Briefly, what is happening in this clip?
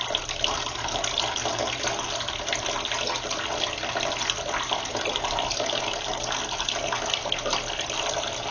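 Paratha frying in a pan: a steady sizzle with fine crackling.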